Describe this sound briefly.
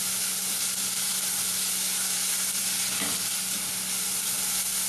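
Chopped garlic and onion sizzling in olive oil in a small saucepan while a wooden spoon stirs them, softening the onion.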